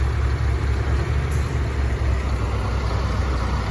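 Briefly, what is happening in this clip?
Scania R730 heavy-haulage tractor unit's V8 diesel engine running steadily and deep as the truck pulls a heavy trailer load slowly forward.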